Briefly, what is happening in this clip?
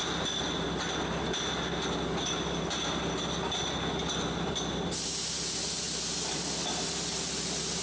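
Isobaric beer bottle filling and capping machine running: a steady motor hum, with rapid regular clicking and occasional clinks of glass bottles moving through the star wheels and conveyor.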